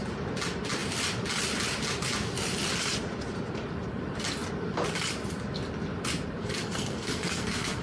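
Camera shutters clicking irregularly, many short clicks and quick runs of them in a quiet room.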